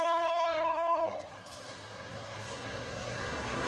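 Diesel locomotive's air horn sounding one steady blast of about a second and a half, a warning for an ungated level crossing. After it, the locomotive's engine and wheels grow steadily louder as the train approaches at speed.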